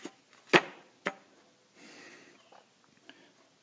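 A steel boring bar handled in and set back into its metal kit case: a few sharp clicks and knocks of metal on metal, the loudest about half a second in, then a short soft scrape.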